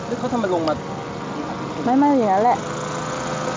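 Two short bursts of people talking, about half a second in and about two seconds in, over a faint, steady hum from the motor of a radio-controlled paramotor in flight.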